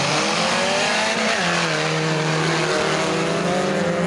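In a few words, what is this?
race cars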